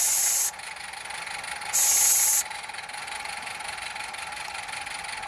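Steam whistle on a Roundhouse Katie live-steam locomotive given three short presses, each a rush of steam hiss under a second long with no clear whistle note: the owner suspects a blockage still in the whistle. A softer steady hiss carries on between the presses.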